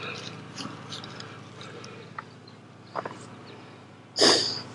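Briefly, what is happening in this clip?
Birds chirping over a pasture, mixed with clicks and knocks from a hand-operated polyethylene pipe butt-fusion machine being worked on a pipe joint.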